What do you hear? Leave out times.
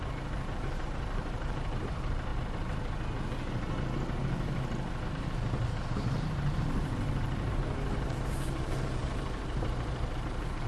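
An engine idling steadily, a loud low hum that holds an even pitch.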